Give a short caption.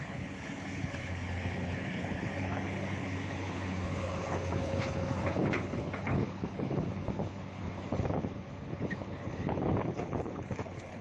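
Diesel engine of a Komatsu PC200 hydraulic excavator running steadily. Several short splashes and knocks come through as its bucket scoops muddy water from a puddle and dumps it over a vibratory roller's drum to wash off the mud.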